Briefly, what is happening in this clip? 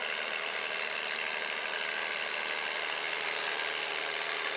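Massey Ferguson 8480 tractor's straight-piped six-cylinder diesel running hard under load while pulling a six-furrow mounted plough, a loud steady drone whose pitch drifts slowly.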